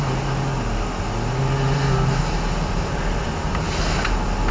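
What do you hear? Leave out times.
Car cabin noise: a steady low engine and road rumble while driving, with a low droning tone that comes and goes.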